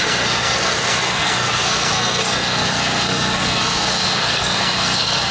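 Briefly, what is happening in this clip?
A 6-inch belt and 9-inch disc sander is switched on and runs with a steady motor hum.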